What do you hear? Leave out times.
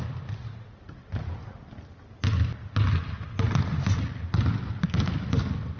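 Basketball dribbled hard on a hardwood gym floor.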